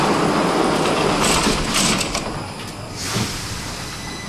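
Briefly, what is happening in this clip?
Stockholm metro train arriving: wheel and rolling noise with a high whine as it slows to a stop.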